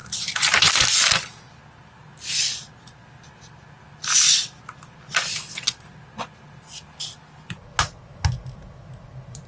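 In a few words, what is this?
plastic bag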